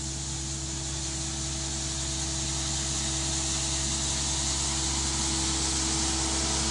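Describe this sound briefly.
Bobcat S450 skid steer's diesel engine running steadily with its sweeper broom spinning, the bristles hissing over the gravel road surface. It grows slightly louder.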